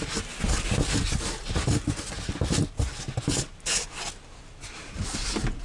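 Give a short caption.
A sleeping bag and blanket being pulled out and spread by hand in a small cabin: fabric rustling and swishing in uneven spells, with scattered knocks and thumps.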